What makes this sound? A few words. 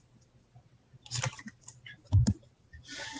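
clicks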